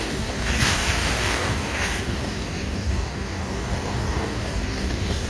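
Chainsaw running high up in a tree, heard from the ground with wind rumbling on the microphone; a louder hiss rises about half a second in and lasts about a second and a half.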